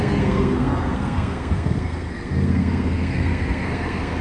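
A motor vehicle engine running at a steady low idle, its hum growing louder about two and a half seconds in.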